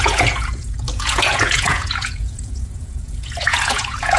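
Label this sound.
water splashing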